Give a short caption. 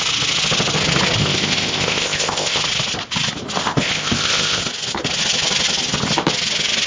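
Plastic housing halves of a cordless rotary hammer drill being scrubbed clean in a tray of soapy water.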